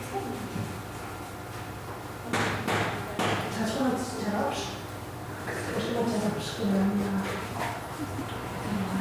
Constitució, La Bordeta, Barcelona, Barcelona, Spain - Study group in Constitució 19 library
I think this is a collectively organised library. Above us on a mezzanine were some kids that seemed to be meeting to do homework.
recorded on a Zoom H4n.